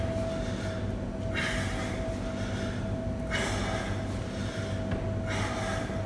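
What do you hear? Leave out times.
A man breathing hard from exertion during kettlebell reps.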